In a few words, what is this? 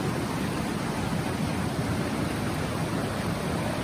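waterfall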